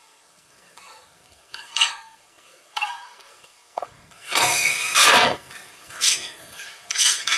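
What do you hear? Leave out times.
Boards being handled: scattered light clicks and knocks.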